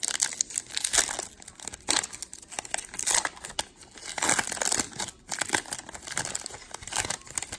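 A 2019 Bowman baseball card pack's foil wrapper being torn open and crinkled by hand: a dense run of crackles and rustles with a couple of short lulls.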